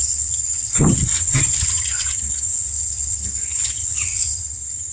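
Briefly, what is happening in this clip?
Insects calling with a steady high-pitched drone.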